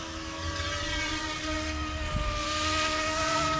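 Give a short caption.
Small electric RC scale helicopter (YXZNRC F09 Black Hawk) spooling up.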